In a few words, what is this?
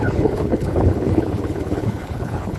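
quad bike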